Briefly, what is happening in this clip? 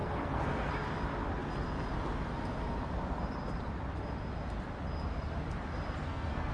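City street traffic: motor vehicles running and passing on the road beside the pavement, a steady roadway hum with engine notes that come and go.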